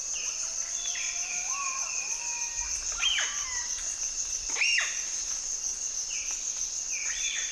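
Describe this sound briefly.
Rainforest ambience.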